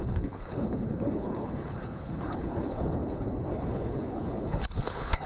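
Wind rushing over a body-worn action camera's microphone as an ice hockey player skates hard, mixed with the scrape and rumble of skating on the ice. Three sharp clacks come near the end.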